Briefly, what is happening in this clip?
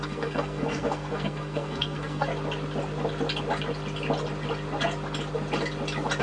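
Aquarium substrate being siphoned with a homemade PET-bottle gravel vacuum: water trickling and dripping with many small clicks, over a steady low hum.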